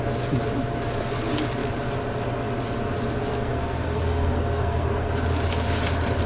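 Steady low machine hum with faint steady tones above it, growing a little stronger about three and a half seconds in.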